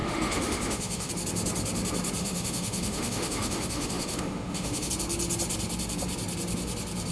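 Hand sanding of an oxidised vulcanite (hard rubber) pipe stem with a small piece of fine sandpaper: rapid, even back-and-forth rasping strokes. There is a short break a little past the middle. The sanding takes the oxidation off the stem to bring it back to black.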